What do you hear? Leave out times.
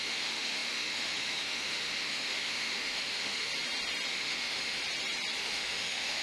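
Sawmill band saw running steadily: a constant, unbroken hiss that does not rise or fall.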